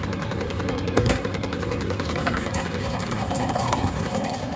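Water running from a kitchen water purifier's spout into a steel tumbler, over a steady machine hum from the purifier.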